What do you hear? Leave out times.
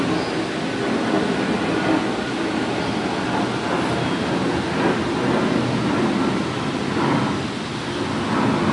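Steady low rumble of background noise with no speech, with a few faint short high chirps now and then.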